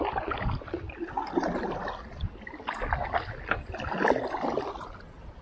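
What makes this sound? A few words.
kayak paddle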